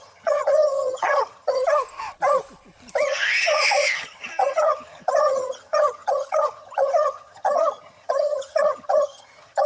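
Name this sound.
dog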